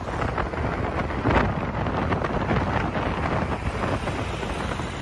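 Steady rumbling outdoor background noise with a crackly texture that cuts in abruptly, the kind heard from wind buffeting a field microphone or from road traffic.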